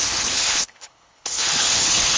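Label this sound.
cordless drill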